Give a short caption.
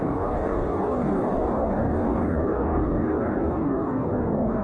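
Two Eurofighter Typhoon fighter jets on a low formation flypast.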